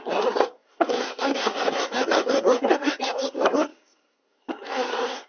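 Hand sanding the painted wooden slats of a vintage chicken crate with sandpaper: quick back-and-forth rasping strokes, a short one first, then a fast run of about three seconds, then one more stroke near the end. The sanding knocks down rough wood and raised nail heads.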